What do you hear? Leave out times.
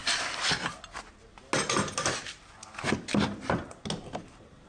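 Irregular metal knocks and clinks as aluminium casting molds for lead fishing feeders are opened and worked with pliers.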